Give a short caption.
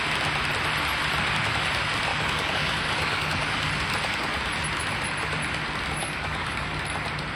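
13 mm gauge model of a Toki limited express train running along the layout's track.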